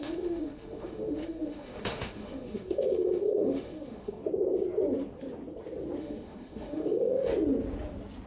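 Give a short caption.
A flock of Alföldi-Körösi tumbler pigeons cooing, many overlapping coos with no break.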